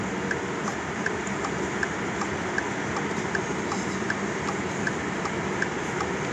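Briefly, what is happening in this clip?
Steady rushing cabin noise inside a car idling at a stop, its engine and heater blower running.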